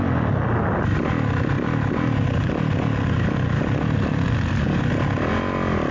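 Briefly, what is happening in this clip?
Motocross dirt bike engine running hard on the track, its pitch rising and falling over and over as the rider goes on and off the throttle and through the gears.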